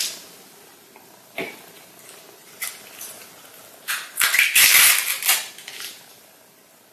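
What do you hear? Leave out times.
Peel-off lids being pulled off plastic McDonald's dipping-sauce cups close to the microphone: crinkling, tearing crackles in two bursts.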